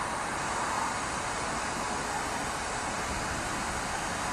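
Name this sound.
background noise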